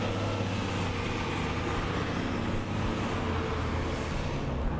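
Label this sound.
bus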